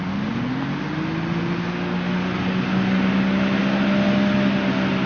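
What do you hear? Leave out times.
Two-stroke 100 hp 2SI engine of a homebuilt ultralight plane running on the ground.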